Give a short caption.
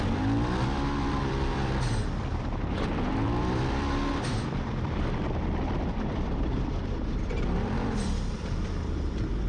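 Side-by-side UTV's engine racing on a dirt track, heard from inside the cab: the pitch climbs and drops again and again as the throttle is worked through the turns and jumps, with a few sharp knocks along the way.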